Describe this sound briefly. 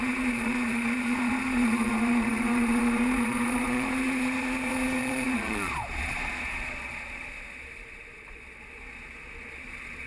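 An Art Tech Diamond 2500 RC glider's electric motor and propeller, heard from on board: a few knocks.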